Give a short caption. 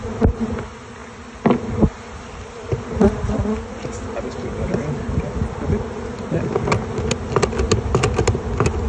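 Honeybees buzzing in a steady drone around the open hives, with a ratchet strap being cranked tight over a hive box.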